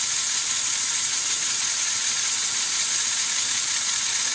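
LEGO Technic electric motors running with a steady whir and high hiss: one motor drives a crankshaft that rocks a set of switches, pulsing power to a second motor running in reverse. The second motor's speed is set by those switches opening and closing very rapidly.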